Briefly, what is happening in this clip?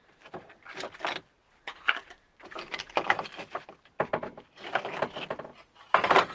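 Flat stone slabs being handled on a trailer.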